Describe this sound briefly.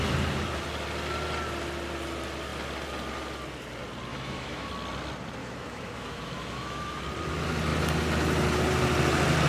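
Diesel engines of a New Holland TC5.90 combine harvester and a Deutz-Fahr tractor running steadily in the field, their drone shifting in pitch and loudness.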